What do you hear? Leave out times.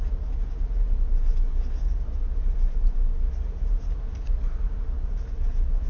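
Pen writing on paper, a run of short, irregular scratchy strokes over a steady low hum.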